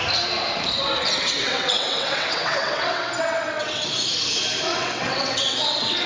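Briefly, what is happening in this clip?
Live basketball play on a gym floor: sneakers squeaking in short high squeals, the ball bouncing, and players' voices calling out indistinctly in the hall.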